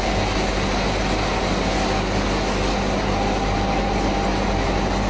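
Steady background hiss with a low hum and a faint steady tone: room tone, with no distinct sounds.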